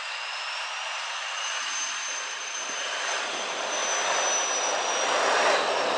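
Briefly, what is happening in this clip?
Tatra 815 trial truck's diesel engine working hard on a steep climb.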